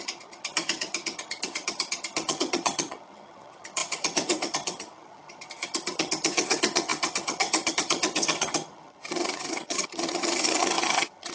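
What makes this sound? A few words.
wood lathe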